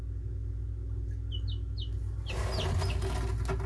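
Young Cinnamon Queen chicks peeping: short high peeps begin about one and a half seconds in and come more often toward the end. About halfway through, rustling and handling noise joins them in the wood shavings. A steady low hum runs underneath.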